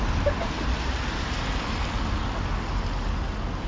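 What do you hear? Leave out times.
Steady city road traffic noise: an even rush of passing vehicles with a low rumble underneath.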